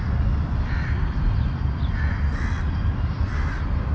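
Crows cawing, about four short calls spread through a few seconds, over a steady low rumble.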